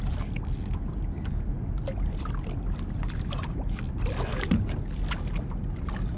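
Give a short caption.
Steady low rumble aboard a small fishing boat, with scattered light clicks and knocks over it while a fish is played to the landing net.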